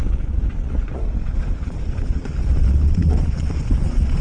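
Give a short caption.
Wind buffeting the microphone of a camera on a moving mountain bike, over the low rumble of its tyres rolling on a leaf-covered dirt trail, with a few thumps from bumps.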